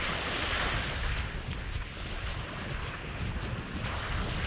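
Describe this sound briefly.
Wind buffeting the microphone in a low, gusty rumble, over small waves washing onto a sandy shore.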